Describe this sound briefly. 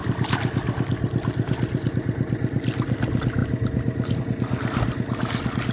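Small boat outboard motor running at idle with a rapid, even pulse, with a few splashes over it as a hooked wels catfish thrashes at the surface beside the boat.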